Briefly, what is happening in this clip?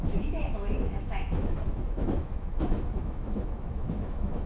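Meitetsu 4000 series electric train running at speed, heard from inside the car: a steady, loud rumble of wheels on rail with rapid clicks and knocks from the track.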